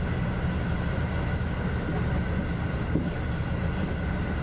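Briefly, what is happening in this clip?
Passenger train running at cruising speed, heard from inside the car: a steady rumble of wheels on rail, with a faint steady whine above it and a few light clicks.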